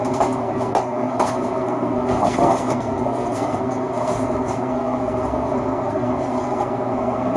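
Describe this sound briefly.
Unpacking a wire stripping machine from its cardboard box.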